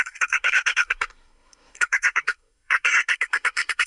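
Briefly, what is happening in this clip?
Dolphin chattering.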